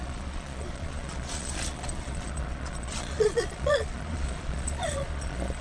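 A dog whining and yipping in a handful of short, high cries that bend up and down, the loudest about three and a half seconds in, over the steady low rumble of a moving car.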